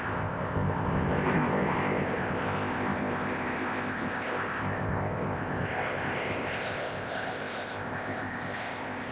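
Twin-engine jet airliner on final approach with gear down, its engines giving a steady, even rumble that swells slightly about half a second in.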